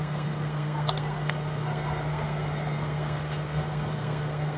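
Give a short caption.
A steady low hum with a few faint clicks and taps as the opened phone is handled and moved about on the work mat.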